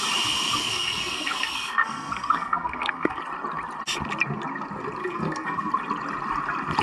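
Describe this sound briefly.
Scuba diver breathing through a regulator, heard underwater: four long rushes of exhaled bubbles, each followed a moment later by a shorter, higher hiss.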